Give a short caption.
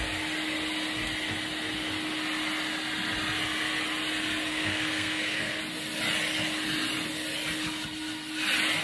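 Cleaning extraction machine's vacuum running steadily through an upholstery hand tool held against curtain fabric, recovering a sprayed-on cleaning agent (dry vacuum recovery). A steady motor hum sits under the rushing suction, which swells briefly several times.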